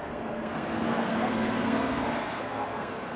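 A city bus drives past close by, its engine drone swelling to a peak about one and a half seconds in and fading as it moves off, over background chatter from a crowd.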